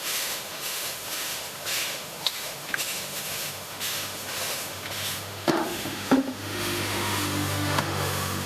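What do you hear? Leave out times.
Chicken masala sizzling in a large black iron wok, with a steel ladle scraping and knocking against the pan.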